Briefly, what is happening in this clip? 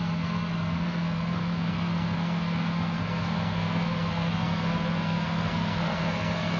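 John Deere 8245R tractor's six-cylinder diesel engine running steadily under load while pulling a Case IH chisel plow.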